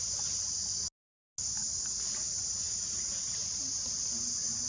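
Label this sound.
insects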